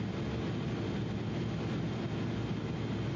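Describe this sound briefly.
Steady cabin drone inside an Embraer E170 airliner in flight: its two GE CF34-8E turbofan engines and airflow over the fuselage make an even rushing noise with a low, unchanging hum.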